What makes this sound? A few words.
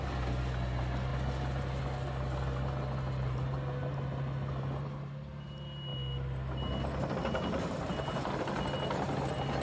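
bulldozer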